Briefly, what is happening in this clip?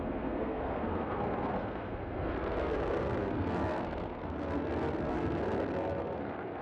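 F-16 Fighting Falcon's single afterburning jet engine roaring loudly as the fighter flies a display pass overhead.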